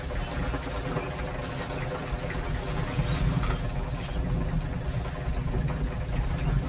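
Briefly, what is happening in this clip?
A tractor engine running steadily at a constant speed.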